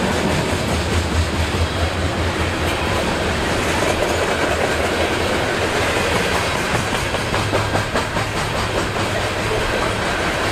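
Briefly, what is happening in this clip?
Coal gondola cars of a BNSF coal train rolling past, their steel wheels making a steady rumble on the rails.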